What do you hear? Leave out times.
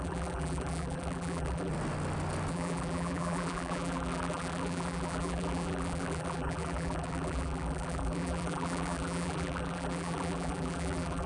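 Motorcycle V-twin engine running at road speed under heavy wind rush on the microphone, its note stepping up and down several times with throttle and gear changes.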